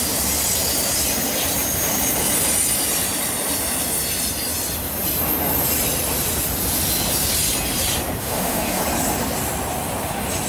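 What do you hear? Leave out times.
Freight train of enclosed autorack cars rolling past at close range: steady rumble of steel wheels on rail with clacking over the rail joints, and thin, high wheel squeal that comes and goes.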